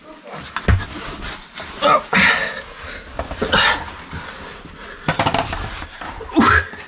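A caver breathing hard and grunting while squeezing through a tight rock crawlway, in about half a dozen strained breaths, with a sharp knock or scrape of body or gear on the rock about a second in.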